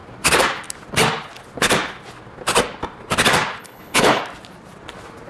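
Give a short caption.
Short rattling bursts from an air impact wrench running bolts during reassembly.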